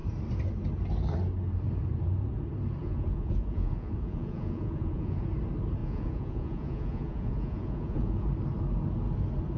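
Steady low rumble inside the cabin of a 2001 Audi A4 2.8 Quattro while driving: road noise and the hum of its 2.8-litre V6 engine.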